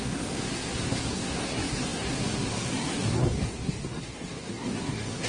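Heavy rain pouring down in a windy storm, a steady rushing hiss. About three seconds in, a gust rumbles on the microphone, and the rush eases a little after it.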